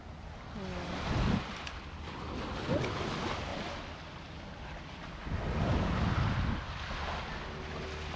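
Small waves breaking and washing up a pebble beach, with wind gusting on the microphone; two louder rumbling gusts come about a second in and again around five and a half seconds in.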